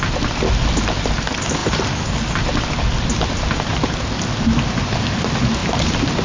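Rain pattering: a steady hiss with scattered drops ticking at irregular intervals.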